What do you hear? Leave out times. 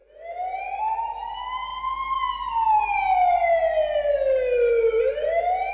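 Emergency-vehicle siren wailing.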